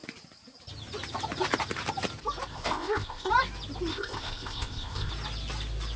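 Chickens clucking in short, broken calls, over a steady low hum that starts about half a second in.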